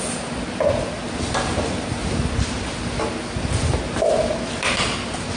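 A few light knocks and clatters of a plastic measuring cup and kitchen containers being handled while flour is measured into a bowl, with a sharper knock about four and a half seconds in.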